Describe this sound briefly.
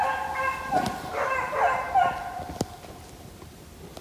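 Hunting hounds baying on the trail of a snowshoe hare, faint and well off.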